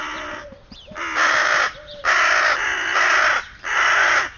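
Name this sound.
crow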